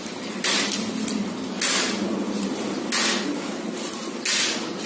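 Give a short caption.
Close-up eating sounds.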